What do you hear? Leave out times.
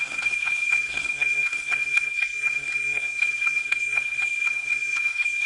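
NOAA 19 weather satellite APT downlink at 137.1 MHz, heard as FM-demodulated radio audio. It is a steady 2.4 kHz tone with an even tick-tock rhythm, buried in static hiss from a weak, low-elevation pass.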